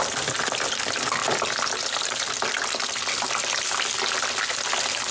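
Curly fries frying in hot oil in a pan, a steady crackling sizzle as handfuls are dropped in.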